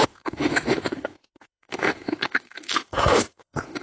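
A person chewing a bite of grilled grain sausage (ryynimakkara) with lingonberry crush, close to the microphone, in irregular short bursts with a louder one at the start and another about three seconds in.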